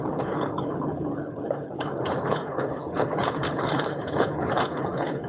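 Car driving slowly over a rutted dirt road, heard from inside the cabin: a steady engine hum and tyre noise, with many small rattles and clicks as the car jolts over the bumps.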